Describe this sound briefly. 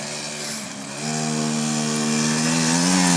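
Small engine of an Eton 50cc ATV running and revving as it is ridden around, its pitch rising and falling with the throttle.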